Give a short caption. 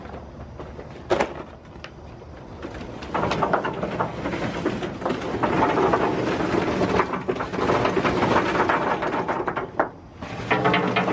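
Charcoal briquettes poured from a paper bag into the steel firebox of a large barbecue smoker: a couple of single knocks.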